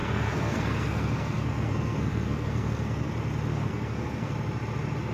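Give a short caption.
Road traffic heard from close behind a loaded sand dump truck: a steady engine drone with wind and tyre noise. Several vehicles swish past.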